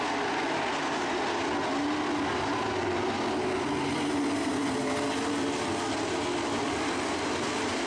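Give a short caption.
A field of Pro Stock dirt-track race cars' V8 engines running hard as the pack races around the dirt oval, a loud, steady, unbroken engine roar.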